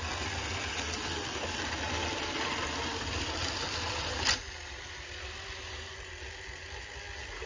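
Märklin DA 800 model steam locomotive and its passenger coaches running on metal track: a steady whirring of the electric motor and running gear. One sharp click about four and a half seconds in, after which the running sound is quieter.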